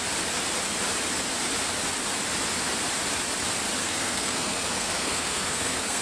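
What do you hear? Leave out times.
Waterfall.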